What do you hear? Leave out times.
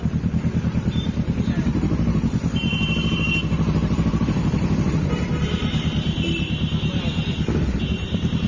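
Kawasaki Ninja 650R's parallel-twin engine running steadily at low speed in traffic, heard from on the bike.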